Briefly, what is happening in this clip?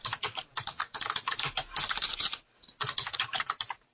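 Fast typing on a computer keyboard: quick runs of keystrokes broken by a few brief pauses.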